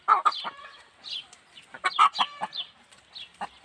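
A mixed flock of chickens, hens and roosters, clucking in short bursts, with a louder, drawn-out call near the end.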